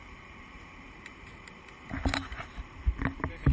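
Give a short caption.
A steady low hiss.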